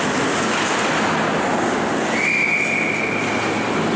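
Ice hockey play in a rink: a steady, loud scrape and hiss of skates on ice with arena echo. Just past two seconds in, a referee's whistle sounds one long blast of about a second, signalling a stoppage as the goalie covers the puck.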